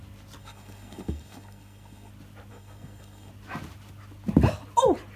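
Alaskan Malamute's play noises: a soft thump, then several loud breathy huffs about three and a half seconds in and a short vocal sound falling in pitch near the end.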